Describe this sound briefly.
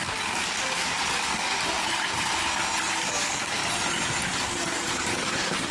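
Battery-powered Plarail Advance toy trains running on plastic track: a steady whir of small electric motors with the rattle of wheels on the track, growing louder and softer as they pass.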